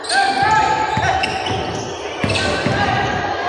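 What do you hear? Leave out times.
Basketball bouncing on a hardwood gym floor in a large echoing hall, with repeated thuds as players dribble, under players' and spectators' shouts.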